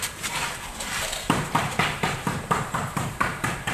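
Footsteps on hard paving, brisk and even, about three or four steps a second, starting about one and a half seconds in.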